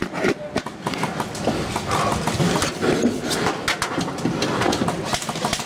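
Airsoft gunfire: a rapid burst of automatic fire at the very start, then scattered sharp clicks and pops of single shots and BBs striking.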